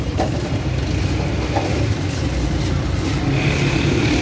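Busy street-stall din: a steady low rumble with a few light clicks, and a brief high-pitched tone near the end.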